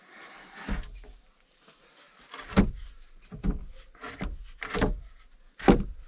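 Heavy wooden thuds as a log is shoved and knocked into place against the log roof frame: one about half a second in, then five more roughly once a second.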